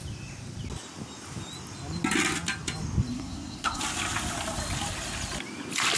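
Water pouring in a heavy stream into a large metal cooking pot, rushing and splashing. The pour breaks off briefly and starts again louder near the end.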